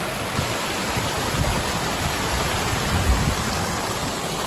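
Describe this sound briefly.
Steady rushing roar of a large waterfall, Awamata Falls on the Yoro River, with a few low thumps.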